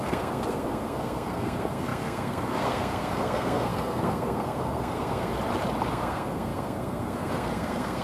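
Wind rumbling on the microphone over a steady wash of sea water, with a faint low drone underneath.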